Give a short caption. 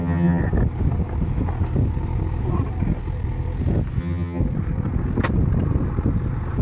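JCB 3DX backhoe loader's diesel engine running under load as the backhoe digs and lifts soil, with a few sharp knocks.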